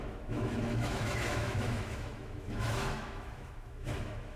morning snow scraping in the courtyard, riga, latvia
a worker scrapes snow from growing piles into the drains in an echoey central riga courtyard
Latvija, European Union